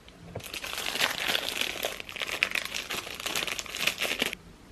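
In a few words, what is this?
plastic bag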